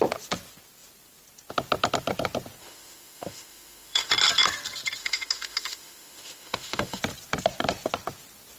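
Steel clutch plates and friction discs clicking and knocking against each other and the drum as they are fitted into a TH350 transmission clutch drum. The sound comes in several short bursts of rapid clicks with pauses between them.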